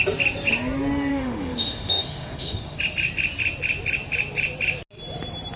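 Insects chirping in a fast, even pulse, about seven pulses a second, which pauses and then returns. About a second in comes one short animal call that rises and falls in pitch, followed by a few high bird chirps. Near the end the sound drops out for an instant.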